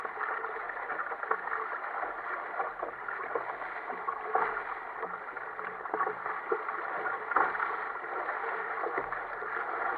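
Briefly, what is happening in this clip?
Water rushing and splashing steadily along the hull of a sail-rigged sit-on-top kayak under way through choppy sea, with a few sharper wave slaps against the hull.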